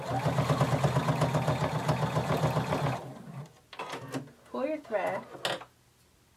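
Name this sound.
sewing machine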